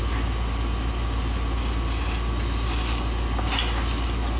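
Steady low hum of workshop background, with a few faint light clicks of parts being handled a little before the end.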